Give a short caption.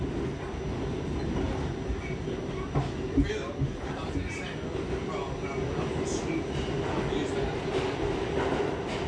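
An R68 New York subway car running at speed through a tunnel, heard from inside the car: a loud, steady rumble of wheels on rail with occasional sharp clicks and knocks.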